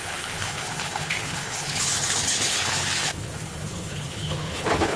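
Sago bondas deep-frying in hot oil: a steady sizzle with fine crackling. It grows louder a little past the middle and then drops off suddenly, with a few small clicks after.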